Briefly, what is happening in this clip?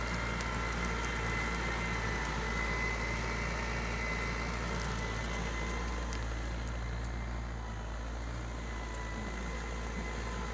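IMT 587 tractor's diesel engine running steadily under load as it pulls a two-furrow plough through the soil, with a steady whine in the mix.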